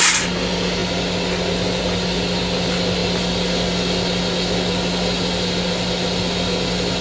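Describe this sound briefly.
Steady low hum of an M7 railcar's restroom equipment and running gear.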